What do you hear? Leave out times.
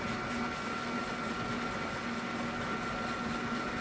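Metal lathe running under power with an insert tool taking a heavy 100-thousandths cut on a metal bar that throws off blue chips.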